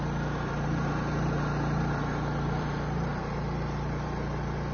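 Honda EU30is petrol inverter generator running with a steady, even engine hum that swells slightly a second or two in.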